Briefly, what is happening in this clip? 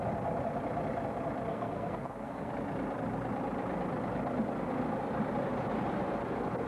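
The diesel engine of a DAF 2800 truck running steadily at low revs as it tows a heavy low-loader through a slow turn.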